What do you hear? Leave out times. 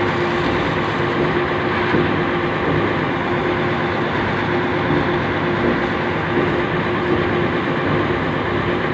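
Pressure washer running steadily, its high-pressure water jet hissing as it sprays down a concrete mixer truck, with a constant machine hum underneath.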